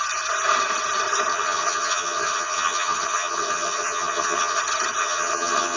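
Steady rain, an even hiss of falling water with no break; a lower layer of noise joins about half a second in.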